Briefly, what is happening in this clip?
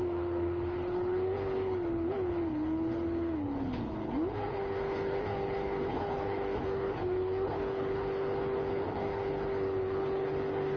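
Racing jet boat's engine running hard at high revs.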